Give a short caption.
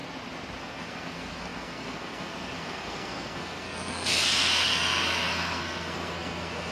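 Nankai electric commuter train running slowly into the platform and stopping.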